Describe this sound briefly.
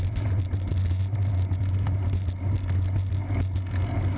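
Loud, steady low rumble picked up by a seat-post-mounted GoPro Hero 2 on a moving bicycle: wind and road vibration buffeting the camera in its housing, unbroken throughout.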